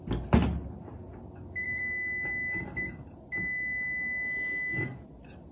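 Two knocks as a microwave magnetron is handled on the table, then a Fieldpiece clamp meter's continuity beeper sounds twice, a steady high beep of about a second and then about a second and a half. The beep comes as the probes bridge the magnetron's two filament terminals, showing the filament has continuity: a pass.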